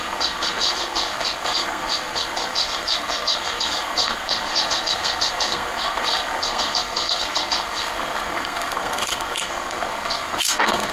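Rapid, regular high-pitched chirping, several chirps a second, typical of an insect, which falls silent about two-thirds through. Near the end come two faint clicks and then a sharp knock, the loudest sound.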